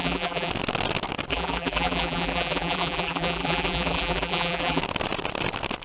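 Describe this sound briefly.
Bicycle rolling fast over a bumpy dirt and grass track: steady tyre noise with constant rattling and knocking from the bike over the ruts.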